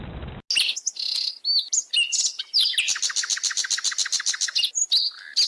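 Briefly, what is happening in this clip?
A songbird singing.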